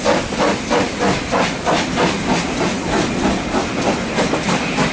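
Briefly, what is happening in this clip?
Steam locomotive chuffing steadily under way.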